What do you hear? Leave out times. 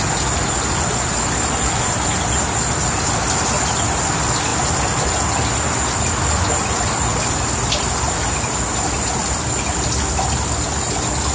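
A steady high-pitched chorus of crickets over a soft trickle of water.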